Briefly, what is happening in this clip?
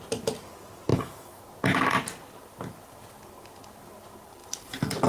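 K'nex plastic pieces and wheels being handled, clicked together and set down on a wooden table: scattered small clicks and knocks.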